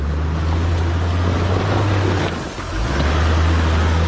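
Four-wheel-drive vehicle's engine running steadily under load on an off-road trail, its low drone dipping briefly twice, about two and a half seconds in and near the end, as the throttle eases.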